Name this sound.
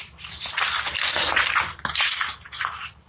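dry leaves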